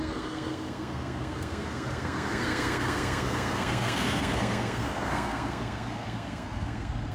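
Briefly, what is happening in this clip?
Road traffic: a vehicle passes.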